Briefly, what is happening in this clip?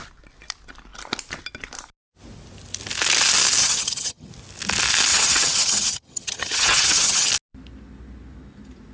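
Hands squeezing and kneading slime: first light crackles.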